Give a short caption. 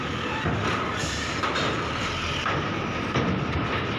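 Heavy Hino box trucks driving slowly over a ferry's steel loading ramp. Their diesel engines run under a steady rumble and clatter from the wheels on the steel plates.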